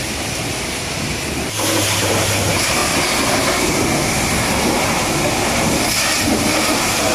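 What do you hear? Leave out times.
High-pressure washer jet spraying water onto truck tyres and wheels.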